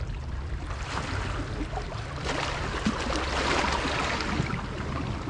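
Waterside ambience: a steady low rumble of wind on the microphone under a rushing wash of water that swells louder through the middle and then eases.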